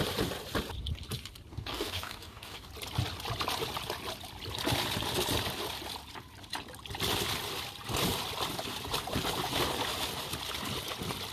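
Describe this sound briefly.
Large live fish thrashing and splashing in a shallow tarp-lined well of water in a boat.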